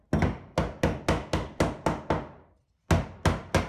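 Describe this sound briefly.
Mallet rapidly tapping the edge of a wooden drawer box to seat its joints during a dry fit.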